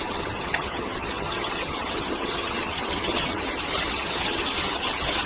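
Onion and crushed garlic frying in hot oil in a kadai, a steady high sizzling hiss as they are stirred.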